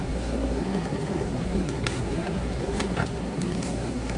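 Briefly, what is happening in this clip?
A fork working through a salad in a plastic bowl: a few light, irregular clicks and soft squishes over a steady low background hum.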